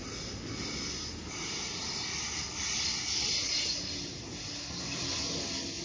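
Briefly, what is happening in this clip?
Sydney Trains Waratah double-deck electric train approaching and passing at close range.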